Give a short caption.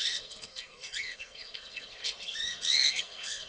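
Budgerigars chirping.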